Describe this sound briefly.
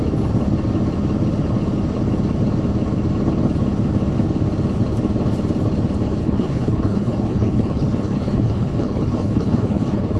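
Caterpillar C13 ACERT inline-six diesel engine of a NABI 416.15 transit bus running steadily at an even pitch, with no revving.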